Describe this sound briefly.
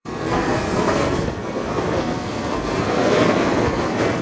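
Train running.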